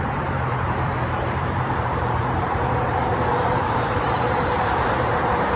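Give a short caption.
A vehicle engine running steadily with a low hum whose pitch drifts slightly.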